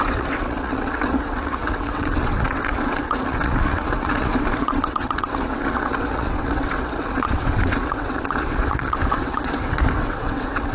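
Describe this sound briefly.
Mountain bike riding over a dirt and gravel track, heard from a handlebar camera: continuous tyre and frame rattle with a low wind rumble on the microphone and many small clicks.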